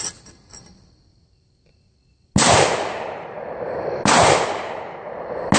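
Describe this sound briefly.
Steady gunfire on a shooting range.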